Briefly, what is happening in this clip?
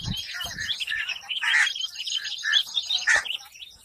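A flock of ducklings peeping continuously in high, rapid chirps.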